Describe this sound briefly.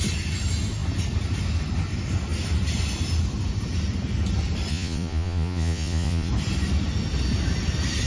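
Mixed freight cars (covered hoppers, tank cars and boxcars) rolling past on the rails: a steady low rumble of steel wheels on track, with high-pitched wheel squeals coming and going several times.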